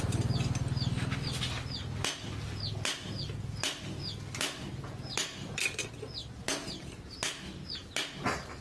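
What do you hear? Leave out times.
Hand hammer striking red-hot steel from a car axle on a steel post anvil, forging a double-bit axe head.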